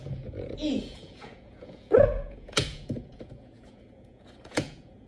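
One brief, loud, bark-like call about one and a half seconds in, the loudest sound here, among a few sharp clicks and taps.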